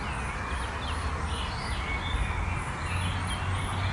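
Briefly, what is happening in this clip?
Birds singing and calling over a steady low rumble of traffic from a nearby road.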